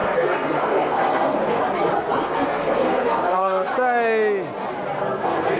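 Crowd chatter: many people talking at once in a large hall. One voice stands out briefly about four seconds in.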